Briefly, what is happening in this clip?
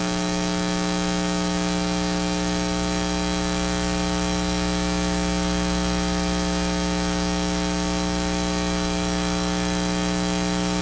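Steady electrical mains hum and hiss on the audio track, a buzz with many evenly spaced overtones and no other sound.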